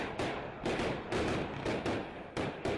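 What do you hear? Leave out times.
Celtic Fireworks Blitzkreig, a fanned single-ignition rocket barrage, firing.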